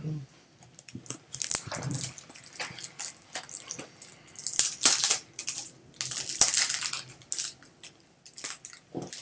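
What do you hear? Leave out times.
A stack of 2020 Bowman Draft Chrome baseball cards being handled and sorted in the hands: irregular rustling and sliding of card against card, with a few soft knocks.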